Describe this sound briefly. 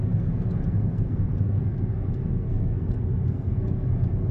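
Ford Ka+ 1.2-litre petrol engine and road noise heard from inside the cabin while driving, a steady low rumble with no revving.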